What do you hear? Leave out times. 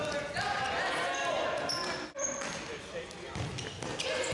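Futsal game in an echoing gym: the ball thuds a few times off feet and the hard floor.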